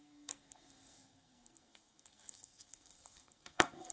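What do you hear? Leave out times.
A wristwatch being handled: a few sharp clicks and clatters.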